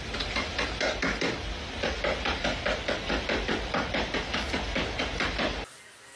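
Rapid, even knocking, about five strikes a second, over a low rumble. It cuts off suddenly near the end.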